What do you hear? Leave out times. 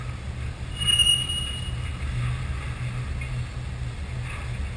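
A long freight train rolling past at a distance, a steady low rumble of wheels and cars.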